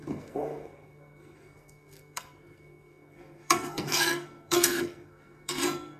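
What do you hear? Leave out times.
A utensil scraping and clinking against a small metal wok as cooked instant noodles are stirred and lifted out into a bowl.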